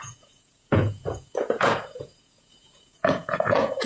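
Knocks and clicks of hard plastic as the lid of an electric mini chopper's bowl is handled and fitted into place, in two short clusters about two seconds apart.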